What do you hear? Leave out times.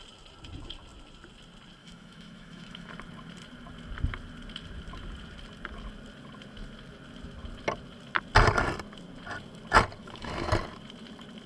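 Underwater sound picked up by a submerged camera: a steady hiss with a faint low hum, broken by scattered clicks and knocks.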